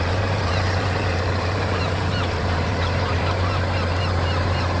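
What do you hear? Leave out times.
Case International 1455 XL tractor's six-cylinder diesel engine pulling steadily under load while ploughing, with gulls calling now and then.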